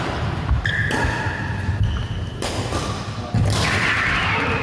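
Mixed doubles racket rally: a few sharp hits, roughly a second or more apart, with short high squeaking tones in between.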